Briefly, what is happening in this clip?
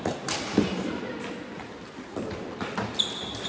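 Floorball play in a large sports hall: sharp, irregular clacks of sticks striking the plastic ball and each other, and knocks of the ball against the rink boards.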